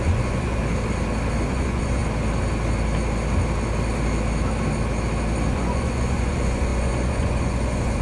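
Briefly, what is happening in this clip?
Diesel railcar running steadily along the line, heard from the driver's cab: a constant engine hum over rolling wheel-and-rail noise.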